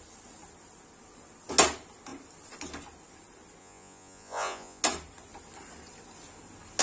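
A steel spoon knocking and scraping against a non-stick kadai while thick chana dal halwa is stirred and pressed. There are several short, sharp knocks, the loudest about one and a half seconds in. The halwa is cooked down to the stage where it pulls away from the sides of the pan.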